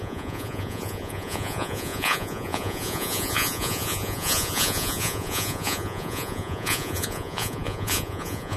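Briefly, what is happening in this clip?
Close-up eating sounds: chewing and a white plastic spoon scraping and tapping in the food, heard as scattered short clicks and scrapes.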